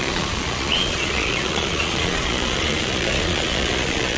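Steady, even outdoor hiss of background noise, with a brief faint chirp about a second in.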